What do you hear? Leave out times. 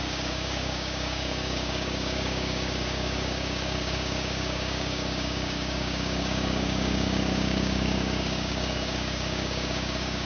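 Exhaust of a Nissan Micra turbo idling steadily at the tailpipe after a cold start.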